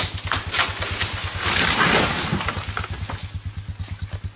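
Leaves and branches of a freshly felled tree rustling and crackling, swelling about two seconds in and then dying away, over a chainsaw idling with a steady low throb.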